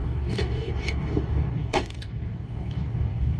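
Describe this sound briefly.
Heavy kitchen knife chopping through a raw chicken onto a thick wooden chopping board.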